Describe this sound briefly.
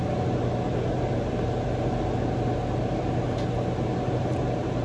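Steady low hum and hiss of background room noise, unchanging throughout, with no distinct sounds.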